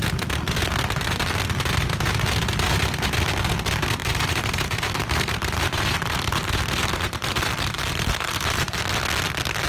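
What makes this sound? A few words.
firecrackers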